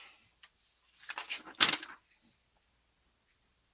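A short rustle of paper being handled, a few quick crackles about one and a half seconds in, as a sheet of notes is picked up; otherwise near silence.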